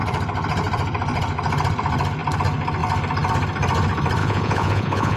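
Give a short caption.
Eicher tractor's diesel engine running under load as it pulls a loaded trolley, with a fast, even chugging.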